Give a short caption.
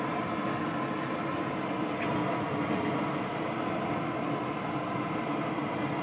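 Steady roar of an LPG burner flame under a wok of simmering chicken broth, even in level throughout.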